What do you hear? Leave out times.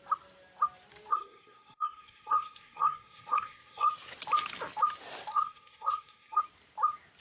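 White-breasted waterhen (ruak-ruak) calling.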